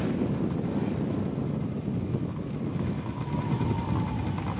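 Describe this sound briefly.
Motorcycle engine running on the move, its pitch climbing and falling several times as the bike speeds up and eases off, under heavy wind rumble on the microphone.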